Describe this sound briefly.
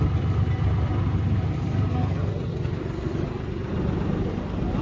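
A car engine idling steadily with a low hum, with faint voices in the background.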